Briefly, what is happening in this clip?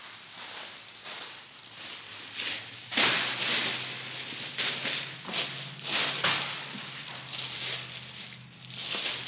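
Plastic bags of packages rustling and crinkling as they are pushed and packed into a car's cargo area, with a few louder crunches along the way.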